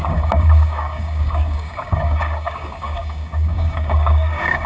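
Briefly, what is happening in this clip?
Water rushing along the hull of a Lightning sailing dinghy under way, with a constant, wavering low rumble and a few sharp clicks scattered through it.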